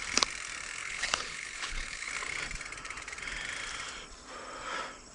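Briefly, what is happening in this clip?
Mountain bike rattling and clicking as it is moved over rough grassy ground, with several sharp clicks, over a low rumble and a steady high-pitched drone.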